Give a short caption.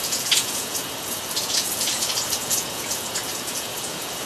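Running water spattering and dripping: a steady hiss with irregular sharp drip-like ticks, bunched in short spells.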